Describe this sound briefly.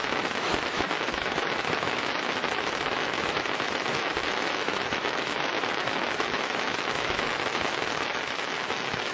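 Sunwing Never Ending Fountain (SW-F2008) ground fountain firework burning with a steady spray of sparks.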